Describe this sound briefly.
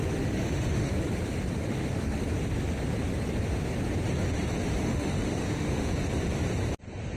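Steady rushing noise of water pouring from a dam spillway.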